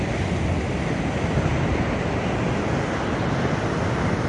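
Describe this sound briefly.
Ocean surf breaking against a rocky sea cliff: a steady rushing wash of waves, with some wind buffeting the microphone.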